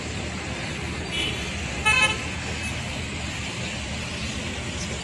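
Steady low rumble of wind on the phone microphone. About one and a half seconds in it is broken by a short, high-pitched toot, with a fainter one just before.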